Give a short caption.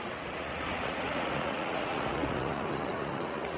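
Ocean surf washing steadily against the shore, with wind buffeting the microphone.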